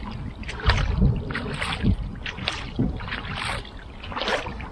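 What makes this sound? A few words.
kayak paddle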